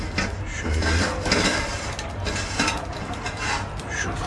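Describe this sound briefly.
Stainless-steel wire grate of a Florabest smokeless charcoal grill clinking and rattling against the grill's stainless bowl as it is turned and set in place, with a string of irregular sharp metallic knocks.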